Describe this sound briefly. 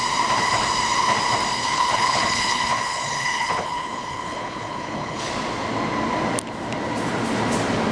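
E231 series electric train accelerating away from a platform.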